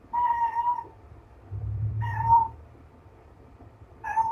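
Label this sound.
cat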